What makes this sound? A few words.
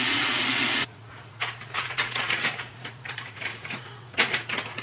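water tap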